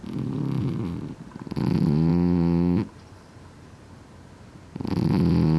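Scottish Fold cat snoring loudly in its sleep: three snoring breaths, a softer one first, then two loud ones of about a second each, with quiet pauses between.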